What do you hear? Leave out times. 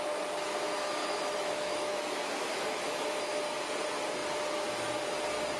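Shark Rotator Professional Lift-Away (NV501) upright vacuum running steadily, a constant whine over a steady rush of air, as its floor nozzle is pushed back and forth over flour on a hardwood floor.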